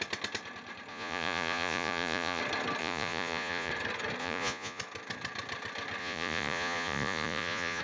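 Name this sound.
diesel engine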